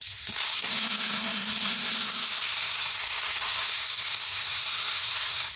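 Small plastic BB pellets poured in a continuous stream from a plastic cup into a plastic tub, a dense rushing rattle that stops shortly before the end. A steady held tone sounds under it for about a second and a half near the start.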